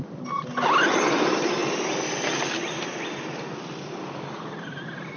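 Bezgar 1/12-scale 4x4 RC truck, on its box-stock foam-filled tyres, launching about a second in: a sudden rising electric motor whine with tyre noise on asphalt, loudest at the launch and fading as the truck speeds away.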